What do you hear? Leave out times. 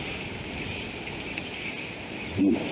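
Outdoor bush ambience: a steady high-pitched insect trill under repeated short bird chirps that come in small clusters.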